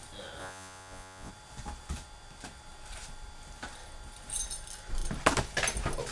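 Handling noise as books are fetched: scattered small knocks and rustles, then a louder run of rustling and knocks near the end as a hardcover textbook is handled close to the microphone.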